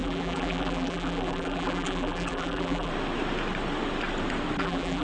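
Udon noodles being eaten: soft slurping and chewing with a few faint wet mouth clicks, over a steady low hum.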